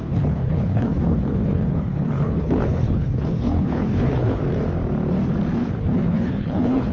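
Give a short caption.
Dirt bike engine revving up and down as the rider accelerates and backs off around a supercross track. It is loud and close, heard from a camera mounted on the bike.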